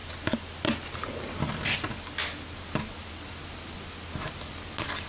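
Paper trading cards handled in a stack by hand: soft slides of card stock and a few light clicks and taps. The sharpest click is about a second in and another comes near the end.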